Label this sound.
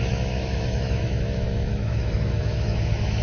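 engine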